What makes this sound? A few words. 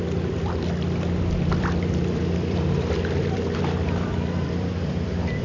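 engine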